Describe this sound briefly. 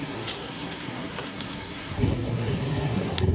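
Steady rain falling on the street.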